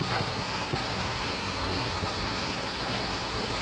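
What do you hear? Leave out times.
Steady rush of creek water pouring from PVC pipes onto a homemade water wheel turning below a small dam.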